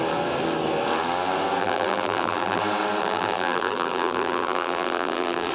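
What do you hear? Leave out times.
Speedway motorcycles' 500 cc single-cylinder methanol engines racing.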